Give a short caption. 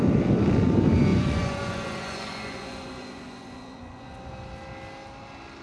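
Henseleit TDR electric radio-controlled helicopter in flight, its Kontronik Pyro 700 motor and drive whining with the pitch shifting slowly as it manoeuvres.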